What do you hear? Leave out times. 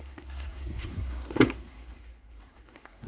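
Handling noise from clearing out a car boot.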